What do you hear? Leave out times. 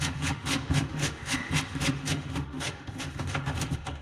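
Plastic screw cap on the side spigot of a kitchen sink waste fitting being unscrewed by hand.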